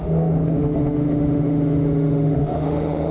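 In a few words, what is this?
car engine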